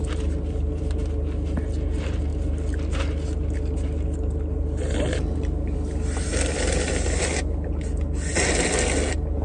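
Drinking through a plastic straw from a large cup, with noisy slurping bursts about halfway through and again near the end, over the steady low hum of a car cabin.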